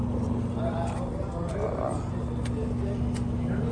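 Gas station fuel pump running as gasoline is dispensed through the nozzle into a car's tank: a steady hum over a low rumble, with a few faint ticks.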